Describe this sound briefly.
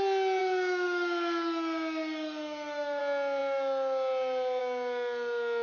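A siren wailing.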